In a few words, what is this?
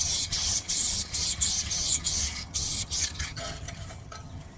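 spray can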